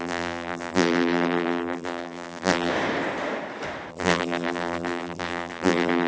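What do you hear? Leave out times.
Wooden training sticks striking a tyre-stack dummy and padded bags.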